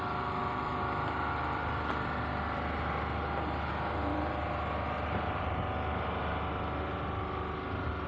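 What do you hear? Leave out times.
Steady outdoor street background.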